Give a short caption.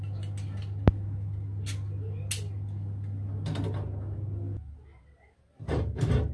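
Handwork on copper heating pipes overhead while ball valves are fitted to the cut pipe ends.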